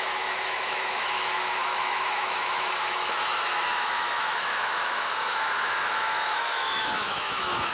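Cordless Makita circular saw with a fine-finish blade, running steadily as it cuts down a steel pre-hung door. Its whine sags in pitch over the last couple of seconds.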